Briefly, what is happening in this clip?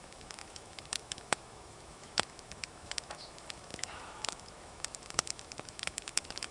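Wood fire crackling in a stove.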